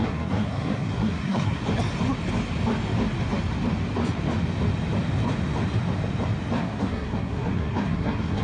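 Steam-hauled passenger train's coaches rolling on the rails as the train pulls away: a steady rumble with irregular clicks of wheels running over the track.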